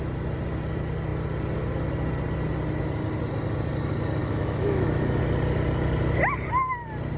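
ATV engine running steadily while riding. About six and a half seconds in, a child gives a short yell that rises and then falls.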